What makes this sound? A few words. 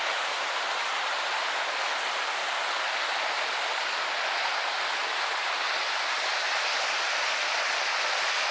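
waterfall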